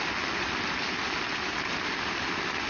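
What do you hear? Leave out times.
Heavy rain falling steadily.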